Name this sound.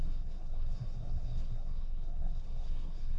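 vehicle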